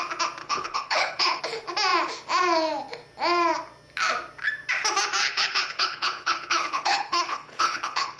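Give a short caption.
A baby laughing hard in long bouts of rapid, repeated pulses, with a few falling squeals.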